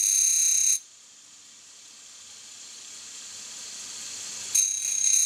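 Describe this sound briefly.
Tool grinder's cup wheel grinding the secondary clearance angle on the flutes of a 3/4-inch four-flute end mill.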